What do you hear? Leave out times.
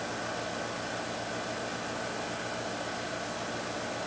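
Rheem 3-ton R-410A 13 SEER condenser running normally: a steady rush of air from the condenser fan over a low, even compressor hum.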